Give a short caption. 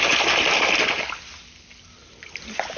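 Water pouring and trickling back into a pond as a perforated metal colander of floating azolla is drained, in several short bouts.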